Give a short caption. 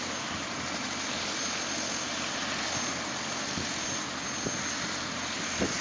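Cessna 152's four-cylinder Lycoming engine running steadily while the plane holds at the runway end before take-off.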